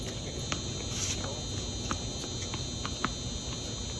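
Open-air background at a tennis court between points: a steady low rumble and a faint high steady hum, with a few faint, light taps scattered through it.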